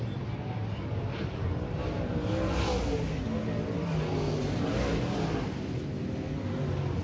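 Dirt-track stock cars racing around the oval, their engines revving and easing with wavering pitch, somewhat louder about two and a half seconds in.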